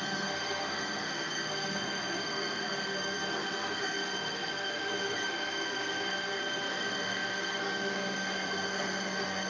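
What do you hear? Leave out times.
Mazak CNC lathe's live-tool spindle driving an end mill through a slot in the face of a metal bar. It gives a steady high whine with overtones, over a lower hum that comes and goes as the cutter works.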